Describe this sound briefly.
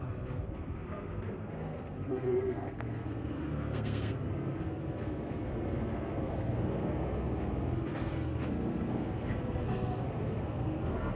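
Busy street ambience.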